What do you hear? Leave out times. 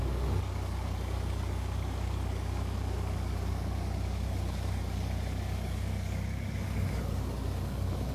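Sonalika Sikandar tractor's diesel engine running steadily under load while it drives a rotavator through wet paddy mud.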